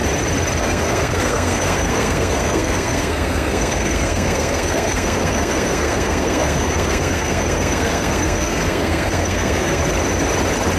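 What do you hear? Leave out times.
Steady rush of stream water running.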